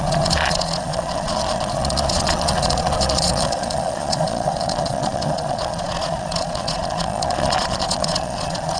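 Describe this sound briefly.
Motorcycle engines running at low speed as a pack of motorcycles rides slowly, heard from on board one of the bikes. A few short knocks stand out.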